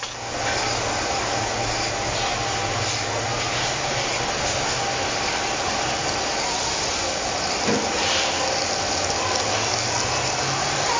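A tyre machine spins a tyre against its pressure rollers: a steady low hum with a constant hiss over it.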